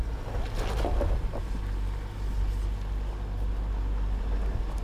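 Toyota Land Cruiser 70 Series Troop Carrier, with its four-cylinder turbo-diesel and automatic gearbox, driving off-road over a rutted dirt track: a steady low engine rumble, with a few knocks and crunches from the tyres and running gear, the loudest about a second in.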